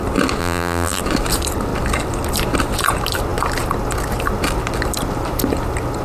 Sound effects > Human sounds and actions
FOODEat-Blue Snowball Microphone Tic Tac Nicholas Judy TDC
Someone eating a tic tac.
tic-tac, Blue-Snowball